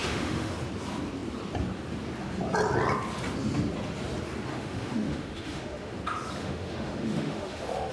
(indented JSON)
{
  "title": "SBG, Mas Reig - Granja de cerdos",
  "date": "2011-08-09 20:00:00",
  "description": "Ambiente en el interior de la granja.",
  "latitude": "41.99",
  "longitude": "2.16",
  "altitude": "833",
  "timezone": "Europe/Madrid"
}